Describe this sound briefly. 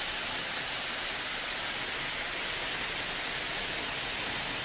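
Steady rushing of a waterfall cascading over rocks.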